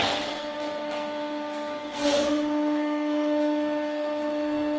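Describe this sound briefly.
Hydraulic press running with a steady droning hum while its conical steel spike drives into a coconut.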